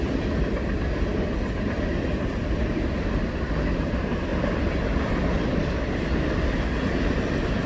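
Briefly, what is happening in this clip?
Mixed freight train rolling past, its cars passing steadily: a continuous, even rumble of steel wheels on rail.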